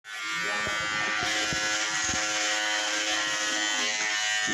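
Electric hair clippers running with a steady buzz as they cut a boy's short hair.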